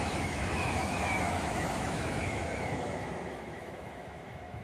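Great Western Railway Intercity Express Train (Class 800-series) passing at speed: a loud rush of wheels on rail and air, with a faint high whine that dips slightly in pitch. It fades steadily from about three seconds in as the train draws away.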